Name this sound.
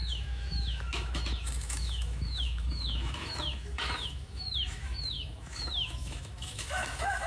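rooster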